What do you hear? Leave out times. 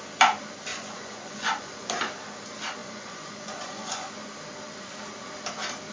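A spoon stirring pieces of capsicum (green bell pepper) in a nonstick frying pan.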